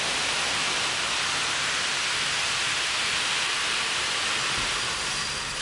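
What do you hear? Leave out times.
Crushed rock pouring and sliding off the tipped body of a loaded cassette dump truck onto a grated hopper.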